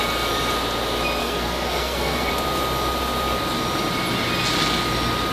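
Foundry sand-molding machinery running steadily, a low hum with a thin steady whine above it, and one sharp click about a third of half a second in.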